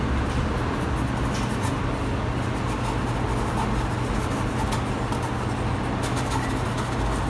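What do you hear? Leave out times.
Paintbrush loaded with acrylic paint brushed and dabbed on the painting surface: faint, irregular scratchy strokes over a steady low hum.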